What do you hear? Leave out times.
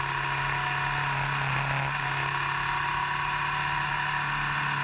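Motorcycle engine running at a steady cruise, its pitch shifting only slightly, under a constant rush of wind and tyre noise.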